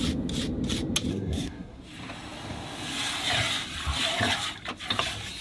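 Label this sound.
brushing metal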